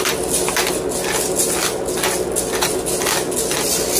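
Hand-twisted pepper mill grinding over a pan: short gritty crunching strokes about three a second, stopping about three and a half seconds in, over a steady low hum.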